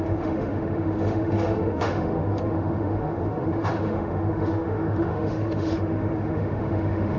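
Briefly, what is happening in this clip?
Wheel balancer spinning an alloy wheel: a steady machine hum.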